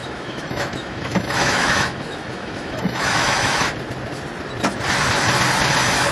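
Mattress tape edge sewing machine running: a steady motor hum under stitching noise that comes and goes in spurts of about a second, with a few sharp clicks.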